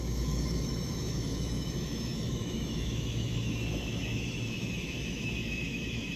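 TRA EMU3000 electric multiple unit pulling into the platform and slowing to a stop: a steady low rumble of the wheels with several high whining tones that slowly fall in pitch as it slows.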